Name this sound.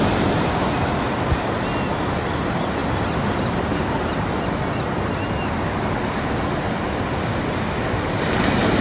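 ocean surf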